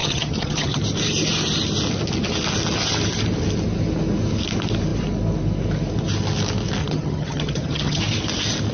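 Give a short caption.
Plastic snack bags crinkling as they are picked up and handled, in irregular bursts, over a steady low hum.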